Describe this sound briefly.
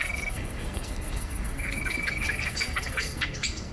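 Woodland ambience of birds and insects.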